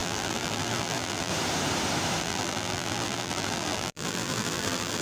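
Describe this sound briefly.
River water pouring over a concrete weir: a steady rushing of water.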